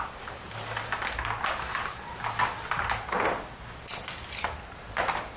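Black plastic sheeting rustling and crinkling as hands smooth it flat and lift it, in short irregular strokes, with a sharper crackle about three and a half seconds in.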